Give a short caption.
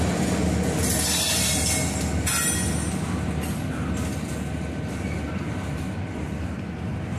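Freight train crossing a wooden trestle overhead.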